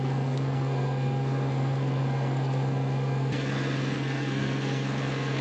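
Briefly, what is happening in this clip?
A vehicle engine running at a steady speed, heard in several abruptly cut stretches.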